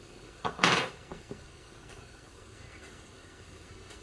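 A brief clatter of small objects being handled on a wooden table, a sharp click just before it and two light knocks after.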